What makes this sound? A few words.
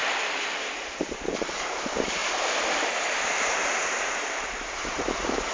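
waves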